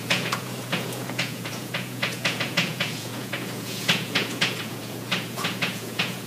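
Chalk on a chalkboard being written with: a quick, irregular run of faint ticks and short scrapes as the chalk strikes and drags across the board.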